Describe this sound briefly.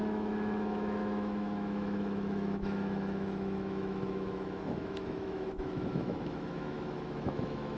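Federal Signal 500AT civil defense siren winding down, its stacked tones sliding slowly lower in pitch. Wind on the microphone and a few clicks of an old cassette recording sound under it.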